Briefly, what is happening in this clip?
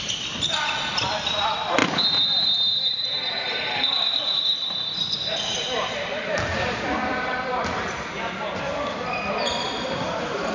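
Handball game sounds echoing in a large sports hall: the ball bouncing and slapping on the wooden court, with scattered knocks and players' voices calling out.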